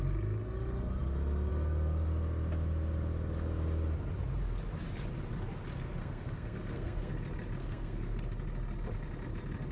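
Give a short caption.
Outboard motor of a small fibreglass boat speeding up.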